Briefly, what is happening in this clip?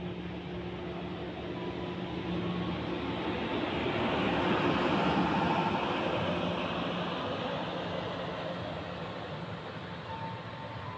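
Train power car's diesel generator running with a steady hum as the slowly moving train passes close by, together with the rolling noise of the train's wheels.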